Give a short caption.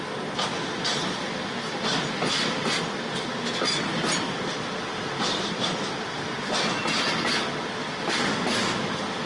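Intermodal freight train of container and swap-body wagons rolling past close by, with a steady rumble and repeated clacks of the wheels over the rail joints.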